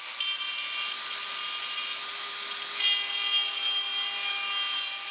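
Dremel rotary tool running at high speed, a steady high whine with grinding as its bit cuts into the plastic connector on a speaker mount; the cutting gets louder and rougher about two and a half seconds in.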